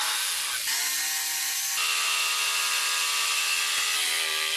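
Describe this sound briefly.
Electric saws cutting wooden boards in a string of short clips.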